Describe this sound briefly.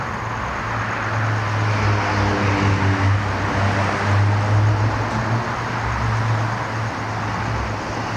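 Steady road traffic noise, an even hiss of passing cars.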